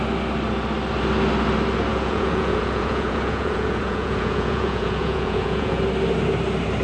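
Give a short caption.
Diesel engine of a Foton single-drum vibratory roller running steadily, fading slowly as the roller moves away.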